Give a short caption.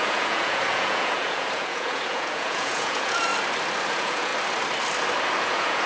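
Double-decker bus running: a steady, even mix of engine and road noise with no change in pitch or level.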